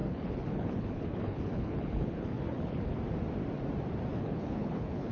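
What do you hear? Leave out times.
Strong wind blowing over the microphone, a steady low rush, mixed with the continuous wash of ocean surf.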